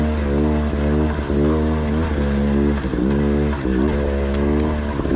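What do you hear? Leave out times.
Dirt bike engine running loud while being ridden slowly over rough trail.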